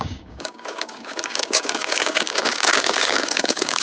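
Plastic blister and cardboard of a Matchbox five-pack toy-car package being worked open by hand: a dense run of crinkling and crackling that starts about half a second in and grows louder in the second half.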